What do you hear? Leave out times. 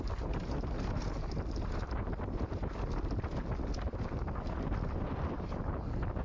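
Mountain bike descending a rough dirt downhill trail, with steady loud wind buffeting the camera's microphone over continuous tyre noise. Frequent short knocks and clatter come from the bike over rough ground.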